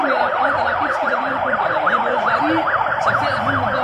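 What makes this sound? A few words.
siren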